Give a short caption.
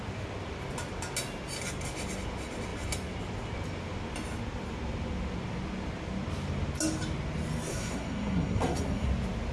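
Steel pan and tea strainer clinking against a steel tumbler as a herbal decoction is strained: a few sharp clinks.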